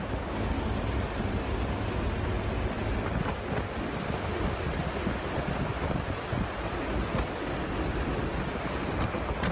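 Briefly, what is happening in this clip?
Loud, steady rush of wind and engine noise in a transport aircraft's cargo hold with the rear ramp open in flight.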